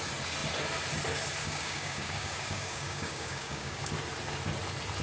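Flat wheat-flour snack rounds deep-frying in hot oil: a steady, even sizzle, with a faint click about three and a half seconds in.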